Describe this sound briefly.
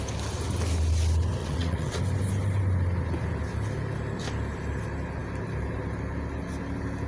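Cabin sound of a LiAZ 5292.67 city bus on the move: the low hum of its YaMZ-53624 natural-gas engine and drivetrain under tyre and road noise.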